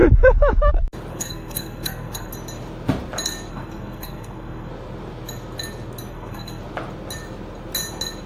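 A man speaking Russian briefly. Then a run of light metallic jingles and clinks with a bright ringing tone for about eight seconds, which cuts off suddenly near the end.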